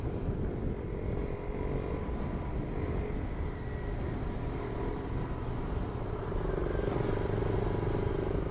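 Royal Enfield Continental GT 650's parallel-twin engine running steadily while riding at road speed, mixed with wind and road noise.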